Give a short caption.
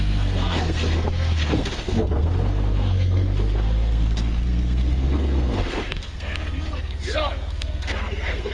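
Jeep engine running at low revs as it crawls up a rock ledge.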